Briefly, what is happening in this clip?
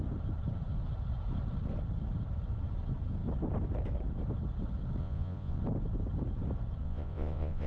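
Wind rumbling on the microphone of a GoPro Hero 12 carried on a moving road bike, with a few short knocks.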